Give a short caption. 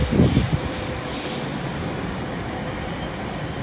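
Electric suburban passenger train moving through the station on a nearby track, its wheels knocking and clattering over rail joints and points.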